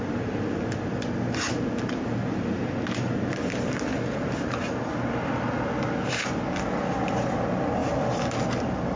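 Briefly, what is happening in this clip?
A knife blade slitting open a paper envelope, with paper rustling and crackling and a few sharp ticks.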